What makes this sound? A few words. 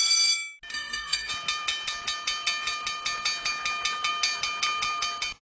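bell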